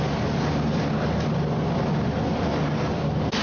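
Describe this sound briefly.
Twin-shaft shredder running: its drive hums steadily while the hooked blades crunch and tear refrigerator scrap (foam insulation, sheet metal and wire).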